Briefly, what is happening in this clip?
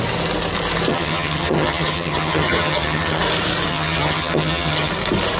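Diced bell peppers and onion frying in a nonstick pot, a steady sizzle, while a wooden spatula stirs and scrapes through them with a few sharp taps against the pot. A steady low hum runs underneath.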